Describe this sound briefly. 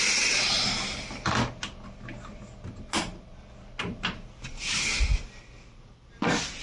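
Clicks and knocks from hands working an Indesit washing machine's door and control-panel buttons.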